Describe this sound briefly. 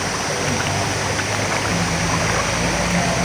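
Steady rushing of water from a waterfall and stream.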